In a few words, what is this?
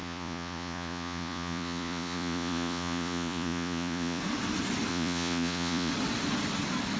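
train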